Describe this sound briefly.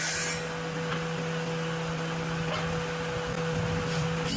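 Cordless screwdriver working screws into wooden boards.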